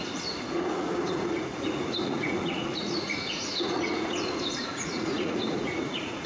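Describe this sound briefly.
Songbirds singing in the background, faint.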